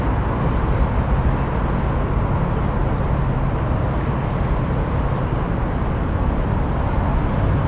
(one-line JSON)
{"title": "bulwar Xawerego Dunikowskiego, Wrocław, Polska - Riverside Afternoon Near the Bridge", "date": "2021-07-20 15:00:00", "description": "Windy Tuesday afternoon. Recorded with Sony PCM D100 on a Rycote suspension and Manfrotto Pixi mini tripod. In addition to the standard Sony windscreen, I have used Rycote Baby Ball Gag, but still, some wind has gone through.", "latitude": "51.11", "longitude": "17.05", "altitude": "121", "timezone": "Europe/Warsaw"}